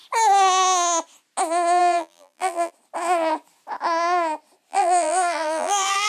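Newborn baby crying: about six wails, the first starting just after the beginning and the last and longest near the end, each held at a high, fairly steady pitch with short gaps for breath.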